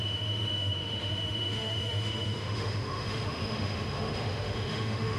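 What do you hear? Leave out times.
Double-stack intermodal well cars rolling slowly through a sharp curve, their wheel flanges squealing against the rail in long steady high tones over a low rumble of wheels and trucks.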